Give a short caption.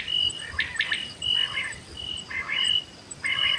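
Common quail calling over and over in short, sharp, clipped phrases: a batair call of the kind played to draw quail.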